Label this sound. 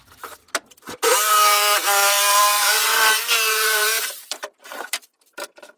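jigsaw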